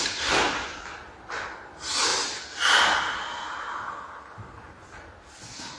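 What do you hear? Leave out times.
A man's audible breathing, paced with slow qigong movements.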